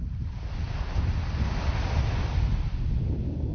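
Small waves washing up on a sandy beach, one wash swelling about half a second in and fading away near the end, over a low rumble of wind on the microphone.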